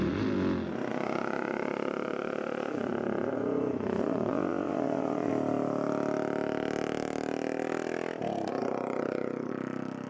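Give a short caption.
Several racing motorcycle engines revving hard and passing by, their pitch sweeping up and down as they go past.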